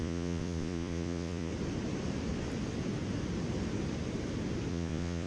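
Steady rush of river water pouring over a low-head dam and running through the rapids below it, with no breaks or distinct events.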